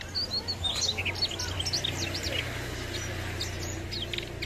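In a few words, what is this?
flycatcher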